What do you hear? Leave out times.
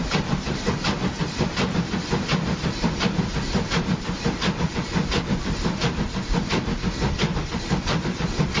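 DB class 23 steam locomotive 23 023 under way, its exhaust chuffing in a steady, even rhythm, with hissing steam and wheels running on the rails.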